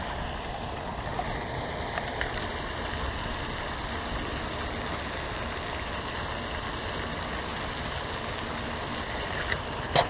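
Steady rushing splash of a pond's aerating fountain. Near the end come a few sharp clicks and splashes as a hooked fish is brought to the bank.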